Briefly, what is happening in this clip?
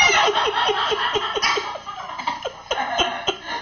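Several people laughing in quick repeated bursts.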